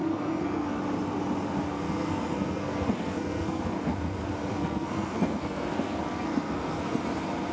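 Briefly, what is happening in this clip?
Rail-mounted excavator's diesel engine running steadily as the machine travels along the track with a loaded ballast skip wagon, its wheels running on the rails.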